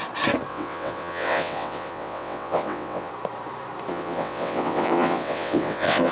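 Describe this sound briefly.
Irregular small clicks, taps and rubbing from a turkey baster and plastic cup being handled during aquarium cleaning.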